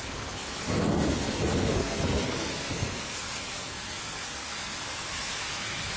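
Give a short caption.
Steady rain with thunder.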